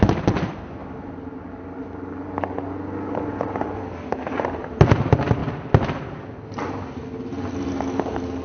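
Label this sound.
fireworks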